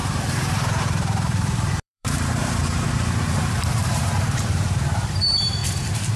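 Steady low drone of a motor vehicle engine running nearby. It breaks off in a short gap of silence a little over one and a half seconds in. A brief high chirp comes near the end.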